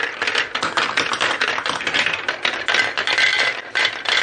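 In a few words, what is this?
marble run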